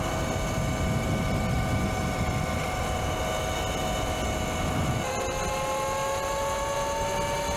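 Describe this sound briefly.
Eride Pro SS 72-volt electric dirt bike at about 60 mph: a steady electric motor whine over wind rushing past.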